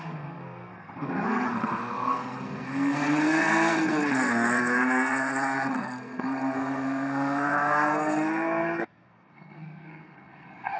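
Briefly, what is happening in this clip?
Rally car engines racing on a tarmac sprint stage, revving up and down through gear changes.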